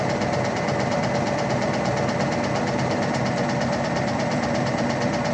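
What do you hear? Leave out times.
Hajdú Energolux washing machine spinning, its electric motor running at a steady speed with an even hum and a steady whine over a mechanical rumble.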